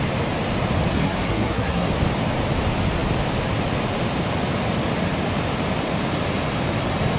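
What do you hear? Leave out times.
Mountain waterfall and the stream below it: a steady, unbroken rush of falling water.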